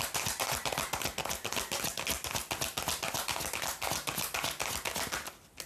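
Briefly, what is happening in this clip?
A tarot deck shuffled by hand.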